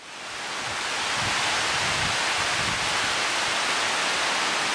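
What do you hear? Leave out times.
Steady rain falling on leafy trees.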